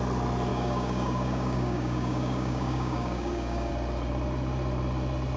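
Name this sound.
backhoe loader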